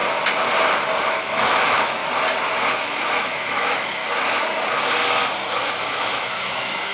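Steady loud whirring noise like a power tool's motor running, swelling and easing slightly.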